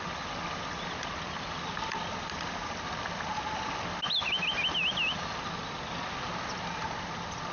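Small songbird in a birch giving one short warbling phrase of quick up-and-down notes, a little over a second long, about halfway through. Two sharp clicks come shortly before it, over a steady hum.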